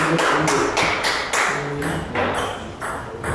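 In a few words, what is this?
taps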